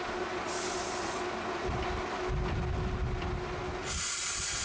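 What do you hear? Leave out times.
Off-road trial truck's diesel engine working under load as the truck crawls through a muddy ditch, with a steady droning tone throughout.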